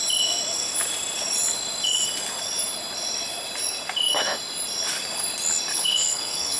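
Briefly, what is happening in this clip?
Night rainforest insect chorus: crickets and other insects trilling at several steady high pitches at once.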